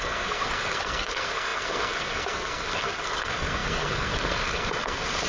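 A few faint clicks and crinkles from a plastic water bottle with a screw-on squeeze filter as it is lifted and squeezed to drink filtered river water, over a steady outdoor hiss.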